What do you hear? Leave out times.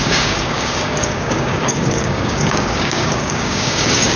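A seal-point ragdoll kitten playing with a wand toy: on-and-off rustling and scuffling as it bats at the toy and its claws scrabble on the surface beside it, with a few sharp taps.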